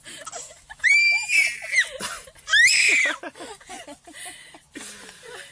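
A baby squealing with delight twice, two short high-pitched shrieks about a second apart, the second the loudest.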